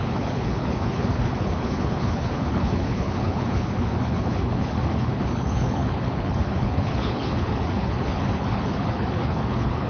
Soundscapes > Nature
outdoor ambiance recording from a small town balcony with wind and distand bird sounds. Recorded with an iphone11 microphone.
ambiance, nature